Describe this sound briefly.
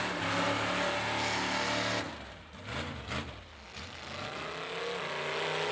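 Mega mud truck engines running loud at full throttle on open headers for most of the stretch.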